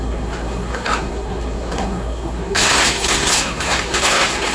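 A few light clicks, then a crinkling rustle beginning about two and a half seconds in, as tutti-frutti pieces are handled and sprinkled over cake batter.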